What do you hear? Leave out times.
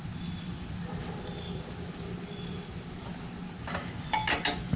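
A steady, high-pitched insect chorus.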